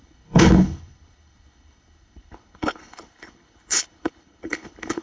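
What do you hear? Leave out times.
A paper envelope being opened and its contents handled, with light crinkling and rustling of paper. A few sharp knocks come through.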